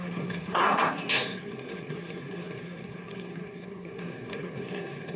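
A clatter of kitchen utensils about half a second in, ringing briefly, followed by a smaller knock. A faint steady hum runs underneath.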